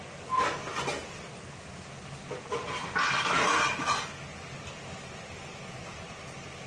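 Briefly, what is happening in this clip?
Metal ladle scraping and clinking against a stainless steel pan while stirring vegetables. The strokes are scattered.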